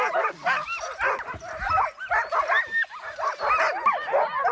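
Many sled dogs (huskies) yipping, whining and barking over one another in a dense, continuous chorus, excited at feeding time.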